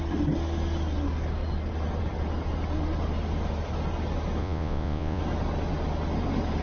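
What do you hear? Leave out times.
Fishing boat's engine running steadily: a low, even drone with a haze of noise over it.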